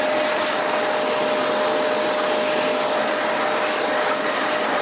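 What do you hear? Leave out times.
Shark Rotator Professional Lift-Away (NV501) vacuum running steadily with its dusting brush attachment on carpet pile. The steady rush of suction carries a constant whine from the motor.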